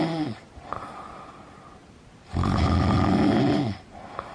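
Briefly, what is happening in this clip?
A person snoring.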